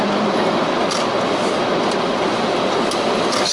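Steady engine and road noise heard inside a moving car's cabin, with a few light ticks.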